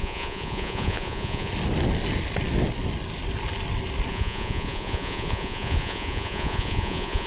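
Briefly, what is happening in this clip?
Wind rushing over the microphone and bicycle tyres rolling along a rail-trail surface while riding, with a constant low hum underneath.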